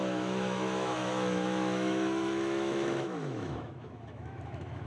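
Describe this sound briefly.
Pro Stock 4x4 pulling truck's engine at full throttle hauling the pulling sled.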